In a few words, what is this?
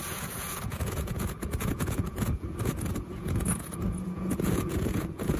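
cap making machine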